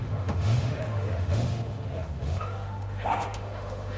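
A low engine rumble, uneven at first and then steady, under voices, and a dog barks once a little over three seconds in.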